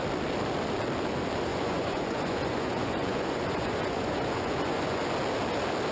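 Steady rush of wind buffeting the microphone, mixed with tyre noise on asphalt, from a camera mounted outside on the front bodywork of a vehicle travelling at highway speed.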